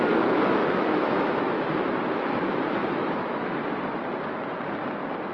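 Airflow rushing past the Esky Eagle RC plane's onboard camera as it glides low with the motor throttled back, the rush slowly fading. Just before the end, the electric motor's whine starts to rise again.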